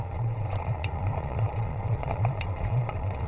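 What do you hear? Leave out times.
Bicycle riding on a paved path, heard through a handlebar-mounted camera: a steady low rumble of tyres and frame vibration.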